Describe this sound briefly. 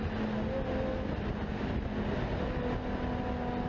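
A vehicle engine running at highway speed under road and wind noise.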